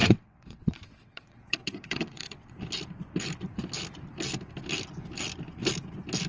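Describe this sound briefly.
Socket ratchet wrench clicking as it turns a driver's-seat mounting bolt back in, in runs of quick regular clicks broken by a few short pauses.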